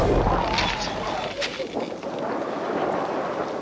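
Wind rumbling and buffeting on the microphone, with a few short crunches of boots in hard snow.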